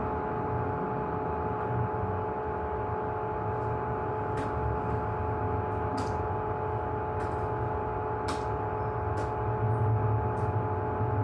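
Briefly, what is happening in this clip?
Steady machine hum carrying a few held tones, with scattered light clicks of a keyboard and mouse as text is typed in.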